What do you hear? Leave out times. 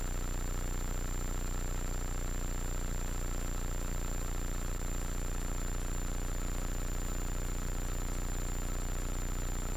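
Hummingbird helicopter in level cruise flight: a steady drone of engine and rotors with a thin high whine above it.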